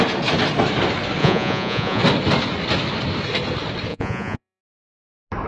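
Mini excavator's diesel engine running and its steel tracks clanking and grinding as it crawls over the edge of a tipping trailer deck. The sound cuts off abruptly for about a second near the end.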